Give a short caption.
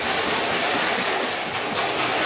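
Long freight train of covered wagons passing close by, its wheels clattering in a steady rhythm over the rail joints.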